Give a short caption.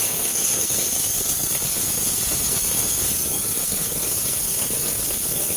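Band sawmill's blade cutting lengthwise through a teak log: a loud, steady hissing saw noise over the mill's running machinery. Its tone changes abruptly a few times.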